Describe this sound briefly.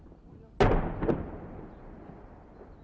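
Artillery fire and explosions booming across a city.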